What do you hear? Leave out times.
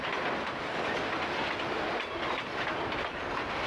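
A mixed freight train's cars (boxcars, autoracks and trailer-carrying flatcars) rolling past close by, their steel wheels clicking and clattering steadily over the rail joints.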